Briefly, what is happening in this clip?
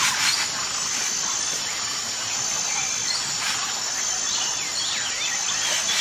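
Outdoor nature ambience.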